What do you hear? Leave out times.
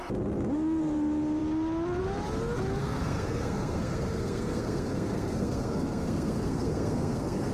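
A drag-racing motorcycle engine revving and pulling hard, its pitch climbing steadily, heard in several cut-together clips that change abruptly.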